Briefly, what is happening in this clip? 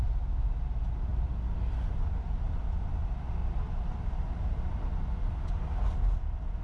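Isuzu Elf NKR 55 microbus's four-cylinder diesel engine running under way with road and tyre noise, heard from inside the cab as a steady low rumble.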